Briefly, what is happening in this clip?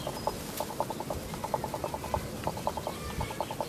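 Outdoor ambience.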